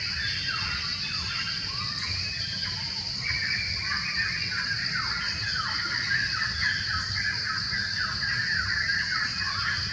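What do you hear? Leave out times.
Forest ambience: a steady, high insect drone runs throughout.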